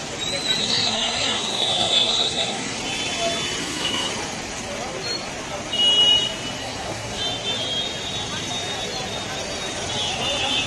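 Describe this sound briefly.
Busy roadside sound of indistinct crowd voices and traffic. Short, high-pitched vehicle horn toots repeat on and off throughout.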